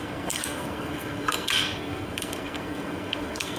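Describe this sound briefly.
Steel wrench ticking and clinking on the driveshaft's U-joint flange bolts as they are tightened, with a screwdriver wedged in the flange to hold the shaft.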